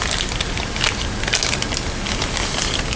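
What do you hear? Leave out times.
Thin plastic wrapping crinkling as it is pulled off a small action camera.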